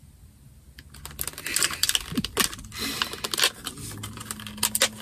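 Clear plastic food container being handled and pried open: scattered crackles and clicks of the plastic starting about one and a half seconds in, with two sharp snaps louder than the rest.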